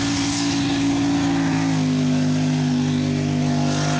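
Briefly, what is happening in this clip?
Chevy mega mud truck's engine held at high revs as it pulls through the mud bog, with tyres throwing mud.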